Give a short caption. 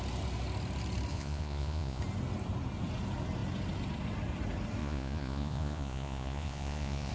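Classic cars driving past one after another, their engines running.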